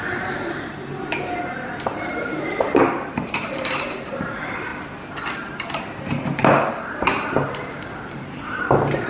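A spoon clinking and scraping inside a ceramic canister, then the canister's ceramic lid set down and its wire clamp snapped shut, giving a run of sharp clinks and knocks, the loudest about two-thirds through.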